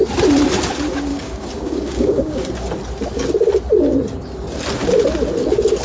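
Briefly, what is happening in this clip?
Domestic pigeons cooing over and over in a breeding loft, several birds calling at once: the males' courtship cooing of the breeding season, started up by the sun's warmth.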